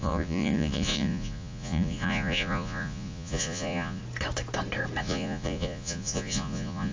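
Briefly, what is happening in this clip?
A woman whispering close to the microphone between songs.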